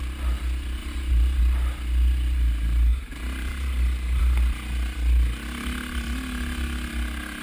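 Dirt bike engine running in low gear on a steep, rough climb, with the throttle blipped up and down and the bike rattling. A short rev rises about seven and a half seconds in.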